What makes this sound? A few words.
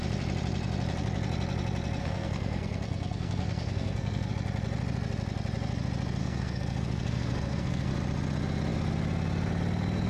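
motorcycle engine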